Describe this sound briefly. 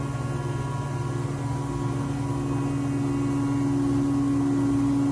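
Haas CNC mill spindle running with a steady whine while coolant sprays.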